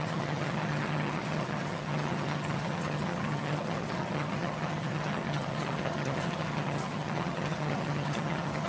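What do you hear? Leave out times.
Steady heavy rain: a dense, even hiss full of small drop ticks.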